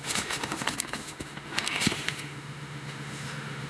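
A run of light clicks and taps from hands handling small objects, such as screws or a screwdriver, that dies away about two seconds in, leaving a steady low hum.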